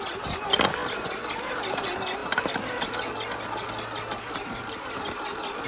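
Cross RC Demon scale crawler's electric motor and G2 aluminum transmission whining at crawling speed, the pitch wavering with the throttle, with a couple of sharp knocks, the loudest about a second in.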